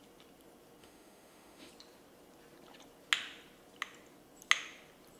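Wooden spoon knocking against a ceramic soup bowl while scooping soup: three sharp knocks in the second half, the first and last the loudest, after a few faint clicks.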